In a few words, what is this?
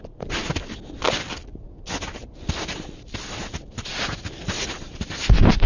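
footsteps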